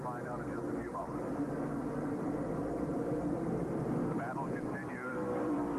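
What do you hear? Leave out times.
Engines of a field of modified stock cars running on an oval track, their pitch rising and falling as the cars pass and change speed. The sound is dull and muffled, with almost no treble, with voices underneath.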